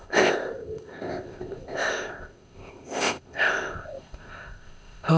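A cyclist out of breath after a steep mountain-bike climb, breathing hard in short puffs, then letting out a long voiced sigh that falls in pitch near the end.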